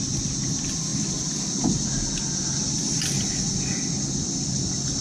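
Insects droning steadily at a high pitch over a low rumble, with a couple of faint clicks about two and three seconds in.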